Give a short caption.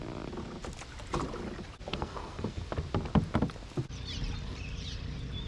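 A flock of birds calling over the water, many short high chirps overlapping, over a steady low rumble.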